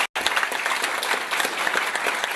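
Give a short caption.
Audience applauding.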